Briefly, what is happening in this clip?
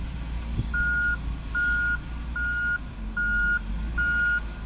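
Hitachi ZW220 wheel loader's diesel engine running steadily as it works into a coal pile.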